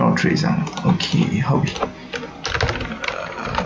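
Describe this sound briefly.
Typing on a computer keyboard: clusters of keystrokes with pauses between them.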